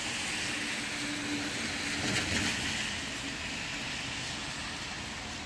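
Steady hiss of rain and tyres on a wet street, with one vehicle passing on the wet road and swelling loudest about two and a half seconds in.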